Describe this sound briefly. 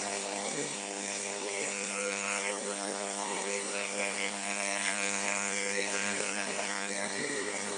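Handheld electric engraving pen buzzing steadily as it cuts into acrylic, with its pitch holding level and a brighter edge that comes and goes as the tip works the plastic. Crowd chatter runs underneath.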